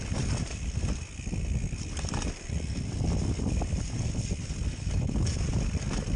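Mountain bike descending a rough, muddy woodland trail: a continuous low rumble from the tyres, with many quick knocks and rattles as it goes over rocks and roots.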